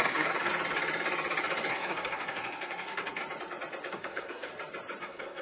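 Window air conditioner's fan and motor making a loud noise likened to an aircraft engine, fading steadily while a rhythmic pulse of a few beats a second comes through and slows, as the unit winds down.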